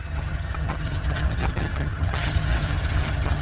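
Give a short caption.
Race vehicle's engine running under way, heard from an onboard camera with heavy wind rumble on the microphone.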